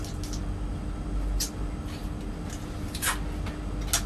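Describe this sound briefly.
Eating at a table: scattered short clicks and taps of food being picked apart by hand and touching plates, about seven in all, over a steady low hum.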